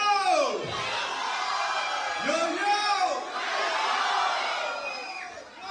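Concert crowd cheering and shouting loudly, with two long shouts that rise and then fall in pitch, one at the start and one about three seconds in, followed by a steady roar of cheering that dies down near the end.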